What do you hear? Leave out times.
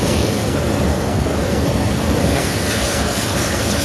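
Steady rush of a high-pressure water jet spraying and splashing against the side of a diesel locomotive.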